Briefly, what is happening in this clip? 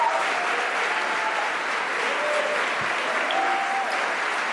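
Audience applauding steadily.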